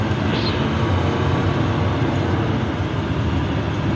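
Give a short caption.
Vacuum truck's engine running steadily with a low cab rumble as the truck drives slowly over a dirt track, heard from inside the cab.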